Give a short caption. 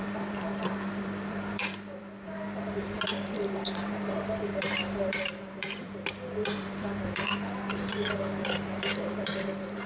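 Metal spoon and fork clinking and scraping against a plate while eating: many sharp, irregular clicks, with a couple of short lulls, over a steady low hum.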